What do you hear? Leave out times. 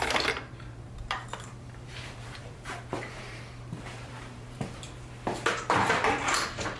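Metal parts clanking and rattling as the Subaru EJ257's intake manifold, with its fuel rail and harness attached, is handled and set down.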